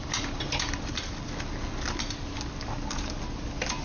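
A few irregular, faint clicks and light taps of gloved hands working a base gasket down over the cylinder studs of a GY6 scooter engine.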